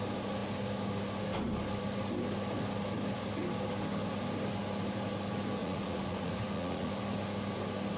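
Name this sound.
hum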